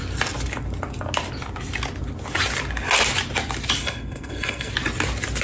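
Paper gift wrapping crinkling and tearing as a small wrapped gift is opened by hand. One louder, sharper rustle comes about three seconds in.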